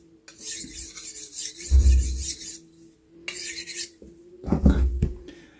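A steel knife blade stroked across a wet natural sandstone rock used as a whetstone: gritty scraping in a run of strokes, a pause, then a shorter stroke.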